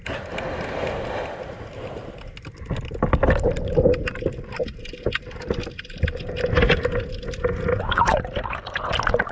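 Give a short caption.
Underwater sound picked up by a GoPro hanging in the sea: muffled water movement with irregular knocks and thumps, likely the camera housing bumping and swinging on its line, and a faint steady tone underneath.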